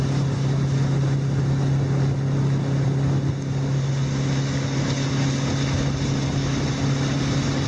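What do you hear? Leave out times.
Outboard motor running at a steady cruising speed on a small boat underway, its constant hum mixed with the rush of water and wind past the hull.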